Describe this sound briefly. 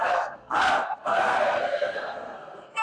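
A crowd of men shouting slogans in loud, ragged bursts.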